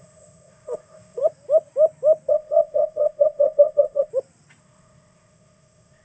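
Caged dove calling: a few soft notes, then a loud run of about fifteen short hooked coos that come slightly faster toward the end and stop abruptly.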